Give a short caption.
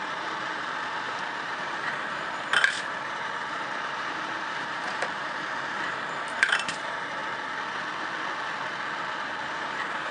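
Two gas torches hiss steadily on a rotary rifle-case annealer while it indexes .308 brass cases through the flames.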